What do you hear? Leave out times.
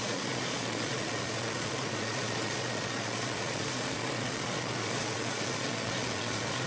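Steady hiss of heavy rain over flooded streets, with the steady low hum of an idling engine underneath.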